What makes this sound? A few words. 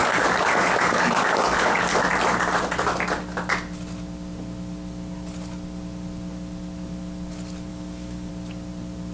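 applause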